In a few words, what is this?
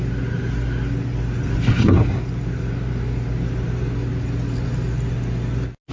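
hum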